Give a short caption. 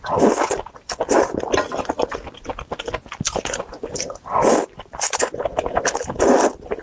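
A woman eating spicy noodle soup close to a clip-on microphone: repeated noodle slurps and wet chewing.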